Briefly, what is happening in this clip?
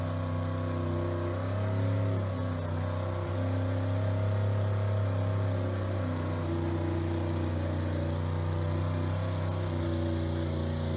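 Engines of lifted mega trucks running hard under load in a truck tug-of-war, held steady.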